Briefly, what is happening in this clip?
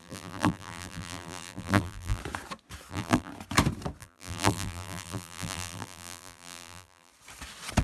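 Cardboard shipping box being opened and unpacked by hand.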